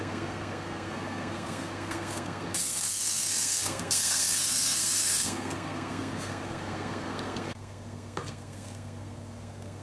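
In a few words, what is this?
cooking spray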